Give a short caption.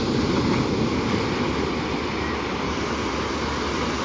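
Ocean surf breaking on a sandy beach.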